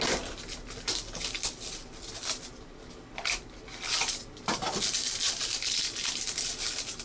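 A cardboard trading-card hobby box being opened by hand and the wrapped pack inside handled: cardboard tearing, a crinkling plastic wrapper, and scattered sharp clicks and snaps, a few of them louder.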